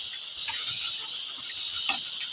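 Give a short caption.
A steady, high-pitched chorus of insects trilling.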